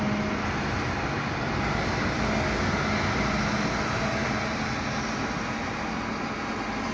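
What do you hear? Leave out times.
Rotopress rear-loading garbage truck running steadily, a constant mechanical hum with a low steady tone.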